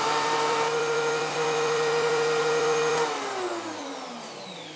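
DeWalt 735 thickness planer running at speed with no board in it, its chip-ejection fan blowing through the dust hose. About three seconds in it is switched off with a click, and the cutterhead and fan wind down, the pitch falling and the sound fading.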